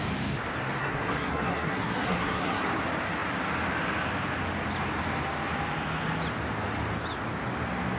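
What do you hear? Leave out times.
Street traffic: a steady hum of road vehicles with the low drone of a double-decker bus's engine running.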